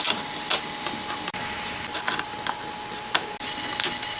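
Tiny plastic replica kitchen pieces clicking and tapping against each other as they are handled: a miniature frying pan, its lid and a gyoza piece set on a little plate. There are about seven separate light clicks, the sharpest near the end.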